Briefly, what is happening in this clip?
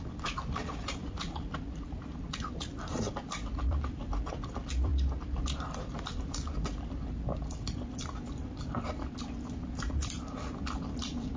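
Close-miked chewing of stewed chicken and rice, with many small irregular mouth clicks and smacks.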